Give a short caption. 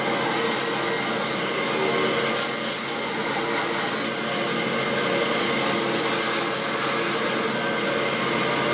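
Bandsaw cutting through square wooden posts: a steady noise of the narrow blade running through the wood, with a thin steady whine heard at times.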